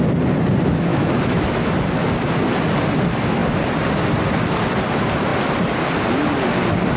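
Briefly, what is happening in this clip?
Torrential thunderstorm rain pouring down, with wind buffeting the microphone.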